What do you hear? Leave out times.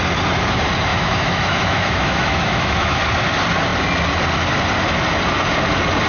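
Heavy diesel earthmoving machinery working, its engines running loud and steady, with faint high whines coming and going.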